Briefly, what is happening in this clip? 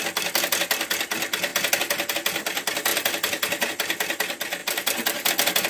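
Hand-cranked domestic sewing machine stitching.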